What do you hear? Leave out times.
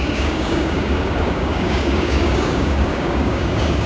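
Tokyo Metro Ginza Line 1000-series subway train pulling out and accelerating past along the platform.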